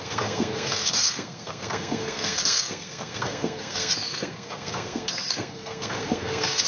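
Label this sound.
packing machine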